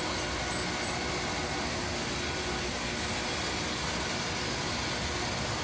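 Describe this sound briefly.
Loram RG-401 rail grinder at work: its rotating grinding stones against the rail, together with the train's engines, make a loud, steady grinding noise.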